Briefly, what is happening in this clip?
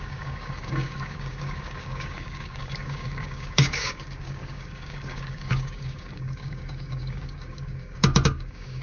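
Chili being stirred in a lightweight aluminium camping pot on a gas hob, with a handful of sharp metal knocks and clinks against the pot over the steady sound of the burners.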